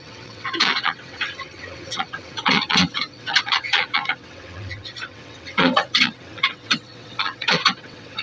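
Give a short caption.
JCB 3DX backhoe loader's diesel engine idling with a low, steady hum, under sharp clinks and knocks that come irregularly in clusters of several.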